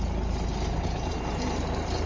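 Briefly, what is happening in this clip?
The diesel engine of an M939A2 military cargo truck idling steadily.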